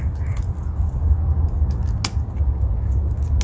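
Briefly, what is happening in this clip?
Crows cawing faintly, in three short bouts of a few caws each. Scattered light clicks and scrapes come from a plastic tree sleeve being fitted around a young trunk in sawdust mulch, over a steady low rumble.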